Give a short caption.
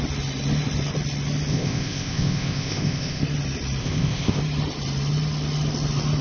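Motor of a small wooden boat running steadily at cruising speed, a constant low hum with an even hiss of water and wind over it.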